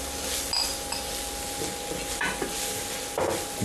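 Chopped onion and garlic sizzling in hot oil in a nonstick frying pan while a spoon stirs and scrapes through them. The spoon knocks sharply against the pan a few times.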